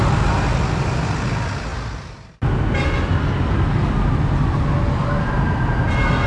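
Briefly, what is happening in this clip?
Sirens of a motorcade escort, their pitch repeatedly sliding downward, over the steady rumble of heavy street traffic and motorbike engines.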